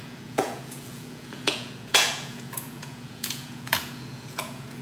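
Scattered clicks and knocks of bath-product containers being handled and set down, about seven in all, the loudest just after two seconds in with a brief scrape after it, over a steady low hum.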